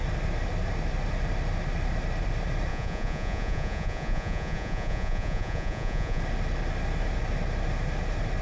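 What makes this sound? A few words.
car engine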